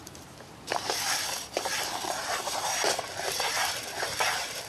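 Dry oat groats rustling and scraping in a metal camp pan as a wooden spoon stirs them while they toast, starting about a second in, with a few light clicks.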